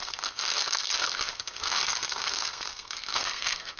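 Thin clear plastic bag crinkling in several irregular bursts as a remote control is pulled out of it.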